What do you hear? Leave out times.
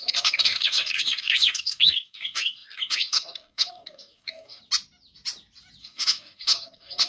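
Malaysian pied fantail singing in long bursts of rapidly repeated high notes.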